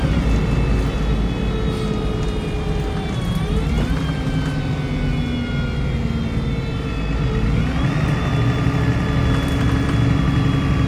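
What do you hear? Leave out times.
Retrofitted Cummins diesel engine of an MAN 18.240 single-deck bus, heard from inside the saloon, pulling the bus along and changing gear. The engine note and a whine climb and drop back several times.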